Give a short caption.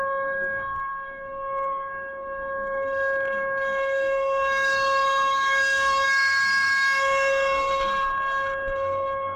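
American Signal T-128 tornado siren sounding a test, holding a steady two-tone wail that swells and fades in loudness.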